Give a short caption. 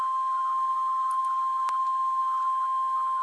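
NOAA Weather Radio warning alarm tone.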